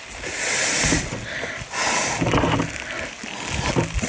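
A person blowing hard through a towel soaked in makeup remover, twice, each breath about a second long, frothing the wet cloth into foam.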